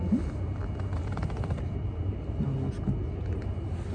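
Steady low background hum with a few brief, soft voice sounds, one near the start and a couple more a little past the middle.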